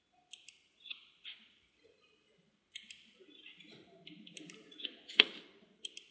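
Computer mouse clicking: several quick pairs of clicks spread across a few seconds, with one sharper, louder click about five seconds in.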